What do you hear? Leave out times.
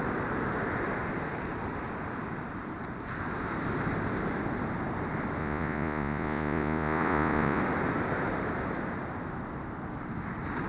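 Ocean surf breaking and washing up a sandy beach.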